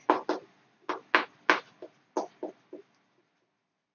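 Chalk writing on a chalkboard: a quick run of about ten short strokes, stopping about three seconds in.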